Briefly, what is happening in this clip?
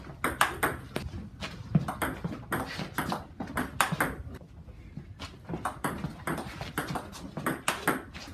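Table tennis rally with a Stiga Carbonado 45 carbon blade: the ball clicks sharply off the bats and bounces on the table in quick alternating knocks, in several rallies with short breaks between them.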